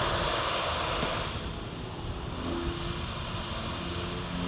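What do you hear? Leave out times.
Two Pitts aerobatic biplanes' piston engines droning together under power in a vertical climb, several steady engine notes at once.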